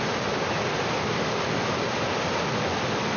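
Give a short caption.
Steady rushing of a large garden waterfall: an even hiss with no change in level or pitch.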